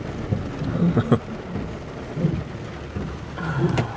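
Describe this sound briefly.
Heavy rain pelting a pickup truck's roof and windows, heard from inside the cab.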